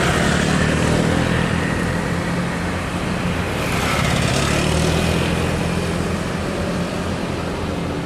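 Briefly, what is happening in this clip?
Diesel-electric locomotive hauling a passenger train as it approaches, its engine a steady low drone.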